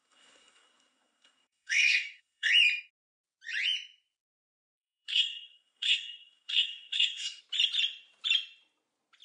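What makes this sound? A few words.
zebra, budgerigar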